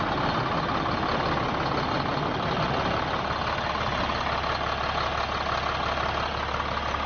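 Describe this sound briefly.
Caterpillar C7 inline-six turbo diesel in a 2005 Sterling L8500 semi truck, running at a steady idle just after starting.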